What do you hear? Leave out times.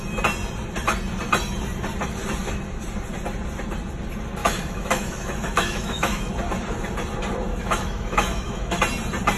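Freight cars (covered hoppers and boxcars) being shoved across a road crossing: a steady low rumble of rolling wheels with irregular, sharp clacks as the wheels pass over rail joints.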